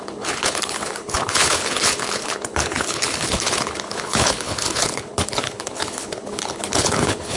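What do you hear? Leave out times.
Packaging being crinkled and torn open by hand.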